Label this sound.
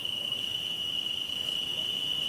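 cricket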